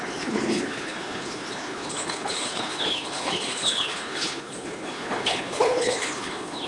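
Outdoor village ambience: a steady hiss with a few small birds chirping now and then, short quick notes.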